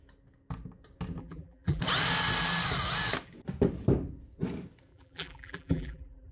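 Cordless drill-driver spinning out a screw from a DeWalt Flexvolt battery's plastic casing for about a second and a half, its whine dropping as it stops. Then a run of short clicks and knocks as the plastic side cover is pried off by hand.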